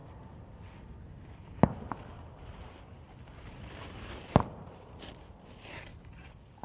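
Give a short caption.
Fireworks going off.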